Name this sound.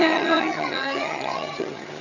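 children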